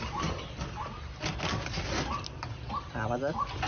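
Wire bird cage rattling, with a series of sharp metallic clicks and scrapes as a bird is put in and the cage door is worked shut.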